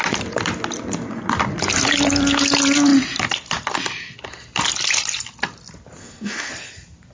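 Water running and splashing as a container is filled, among handling clicks and knocks, with a steady tone held for about a second and a half near the middle; it all stops about a second before the end.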